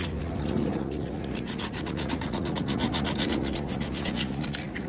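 Hand sanding with 150-grit sandpaper on a scooter's painted metal frame: quick back-and-forth scratchy strokes, scuffing the paint so touch-up enamel will stick.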